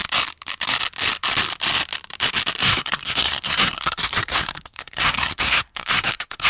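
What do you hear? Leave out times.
A grey Velcro patch pressed onto and ripped off the Velcro face of a game disc, over and over: a crunchy, crackling rip with brief breaks between strokes.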